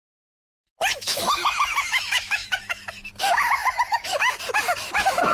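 A second of silence, then rapid high-pitched giggling laughter, many short laughs a second, swelling into loud, dense laughing near the end.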